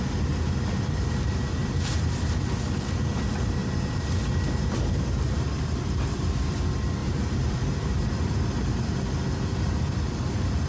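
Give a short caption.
Steady low hum and rush of a running ventilation unit's fan.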